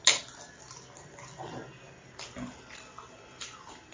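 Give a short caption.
Wet chewing and mouth smacking as a person eats soft steamed chicken momos dipped in Schezwan chutney.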